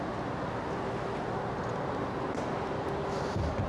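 Travel-trailer outdoor kitchen being closed up: a quiet background, one sharp click about two and a half seconds in, then a faint rustle and a soft low thump near the end as the exterior hatch comes down shut.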